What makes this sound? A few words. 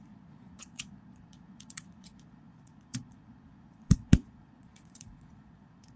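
Lego bricks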